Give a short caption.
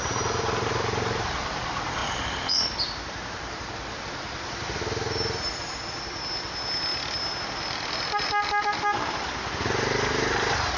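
Motorcycle engine running in slow, stop-and-go traffic.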